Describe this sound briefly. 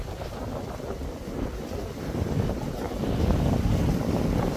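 Wind buffeting the microphone.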